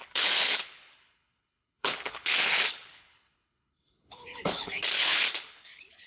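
A 'Party Shots' consumer firework going off, firing a run of shots about every two seconds, each a sharp burst of noise lasting under a second.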